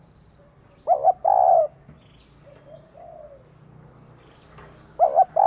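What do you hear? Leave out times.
Female spotted dove cooing.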